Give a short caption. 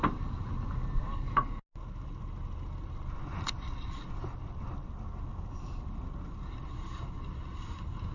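Fishing boat's engine running steadily.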